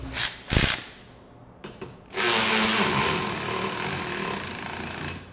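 Milwaukee M12 Fuel high-speed cordless ratchet running for about three seconds, fading as it struggles and then stopping. On a battery at about two bars it lacks the torque to turn a new half-inch nylon lock nut. Two short knocks come first, about half a second and half a second in.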